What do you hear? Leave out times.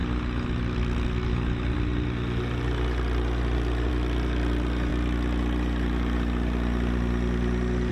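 Fiat 615 DT tractor's diesel engine running steadily under load while pulling a three-furrow plough.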